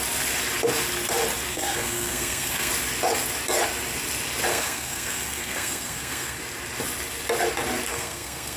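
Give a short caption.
Chicken gizzard bopis with diced carrots and potatoes sizzling in a frying pan as a spoon stirs it, with repeated short scrapes and taps against the pan.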